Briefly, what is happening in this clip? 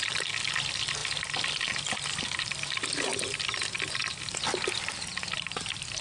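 Pieces of fish deep-frying in hot oil in a wok: a dense, steady sizzle.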